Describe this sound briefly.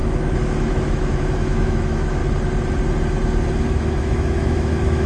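Light sport aircraft's piston engine and propeller running steadily at low power, heard from inside the cockpit.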